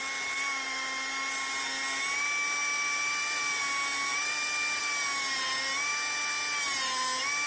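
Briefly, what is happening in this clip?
Electric grinder cutting through a metal air cleaner base along a marked line.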